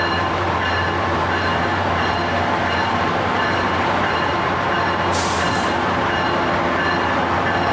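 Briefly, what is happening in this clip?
Brookville BL20GHM diesel locomotive approaching slowly at the head of a short train, its engine running steadily and growing louder as it nears.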